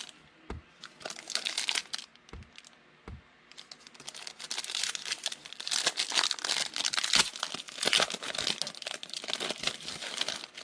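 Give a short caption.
Foil wrapper of a football trading-card pack crinkling in short bursts as it is handled.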